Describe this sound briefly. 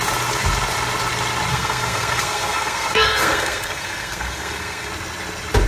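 Hot oil sizzling in an aluminium pot as ground onion paste fries with ginger-garlic paste, the sizzle slowly dying down. A few sharp knocks come from the pot.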